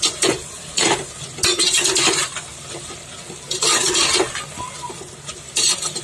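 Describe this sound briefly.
A spoon stirring kidney beans in tomato-onion masala in a metal pressure cooker pot. There are a dozen or so short, irregular scrapes and clatters of the spoon against the pot, over a low, steady sizzle of frying.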